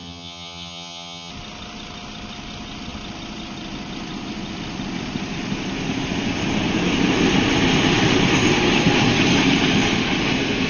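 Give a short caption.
Diesel locomotive engine running steadily as it hauls a train of passenger carriages.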